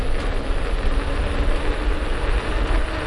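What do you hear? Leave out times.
Begode Hero electric unicycle riding on asphalt: a low tyre-and-wind rumble with the hub motor's whine rising and falling in pitch as the speed changes.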